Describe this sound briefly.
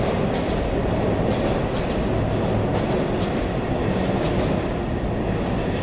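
A green-striped JR commuter electric train, an E233-series Yokohama Line set, passing along the tracks: a steady rumble with quick wheel clicks over the rail joints.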